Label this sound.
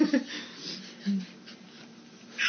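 whipped cream can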